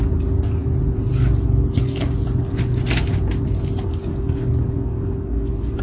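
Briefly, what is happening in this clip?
A few light, scattered clicks and taps of a utensil against a mixing bowl as sticky dough is scraped out, over a low steady hum.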